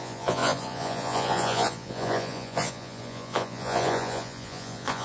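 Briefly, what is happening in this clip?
A spatula spreading and smoothing whipped cream on the sides of a cake: repeated soft scraping and rubbing strokes with a few light clicks.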